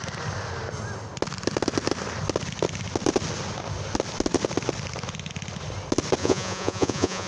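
Aerial fireworks bursting in quick succession: many sharp bangs and pops over a steady crackle.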